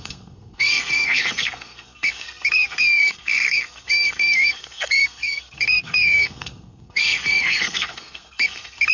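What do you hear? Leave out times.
Bat squeaking.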